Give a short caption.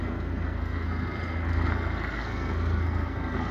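Medical helicopter flying low overhead: a steady rotor beat and engine sound.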